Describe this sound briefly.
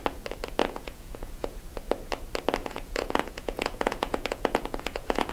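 Fingernails tapping and scratching on a small cardboard gift box, a dense run of quick taps and scrapes.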